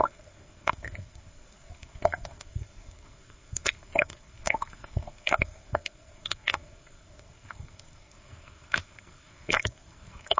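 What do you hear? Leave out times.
Underwater sound picked up by a GoPro in its waterproof housing: scattered sharp clicks and knocks at irregular intervals, over a faint low rumble of moving water.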